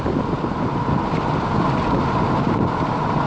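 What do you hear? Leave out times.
Strong gusty wind blowing across the microphone: a steady rushing noise with irregular low buffeting.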